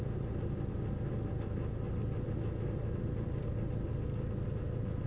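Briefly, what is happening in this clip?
Snowplough vehicle's engine running steadily at an even pitch, with a deep rumble and a faint constant whine above it.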